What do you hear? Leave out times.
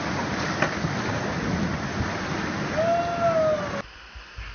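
Rushing whitewater of a river rapid.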